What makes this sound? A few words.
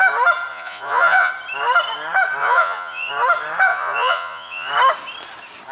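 goose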